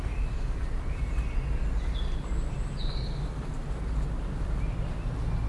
stereofeldaufnahmen im mai 08 - mittags
project: klang raum garten/ sound in public spaces - outdoor nearfield recordings